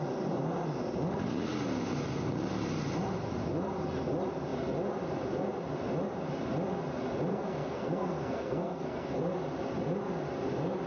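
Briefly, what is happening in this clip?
Loud motorcycle engine sound.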